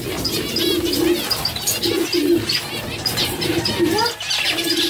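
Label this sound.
zebra finch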